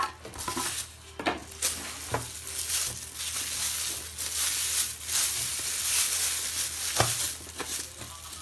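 Thin plastic bag wrapping a waffle maker rustling and crinkling as it is handled, with a few sharp knocks, the loudest a couple of seconds before the end. A steady low hum runs underneath.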